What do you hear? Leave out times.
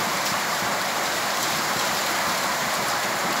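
Hailstorm: hail and heavy rain pelting down without let-up. The loud, steady hiss is flecked with countless small impacts of stones striking the ground.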